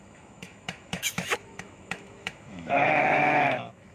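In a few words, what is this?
leopard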